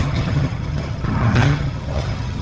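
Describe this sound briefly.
Ambient noise of passengers walking off an airliner through the cabin aisle and along a jet bridge.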